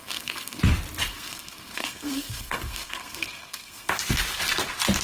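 Bubble wrap popping under children's hands and bare feet: sharp, irregular snaps, a few at a time at first, then coming thick and fast near the end.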